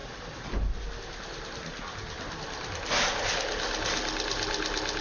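Hyundai ix35's G4NA engine running, with a sudden rise in level about two and a half seconds in and then a rapid, even ticking. The mechanic takes the ticking for a hydraulic lifter knocking, not the engine itself.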